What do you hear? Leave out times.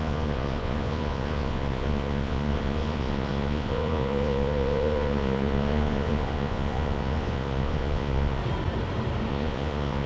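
Steady low rumble of boat engines with a constant droning hum.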